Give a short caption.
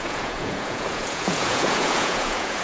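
Rough, choppy waves breaking and washing against a concrete seawall.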